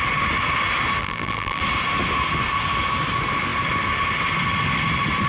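Turbofan engines of a taxiing B-52H Stratofortress: a steady high-pitched jet whine with two held tones over a low rumble.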